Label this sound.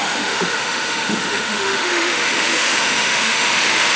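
steam train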